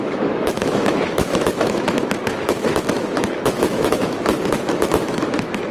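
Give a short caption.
Aerial fireworks crackling.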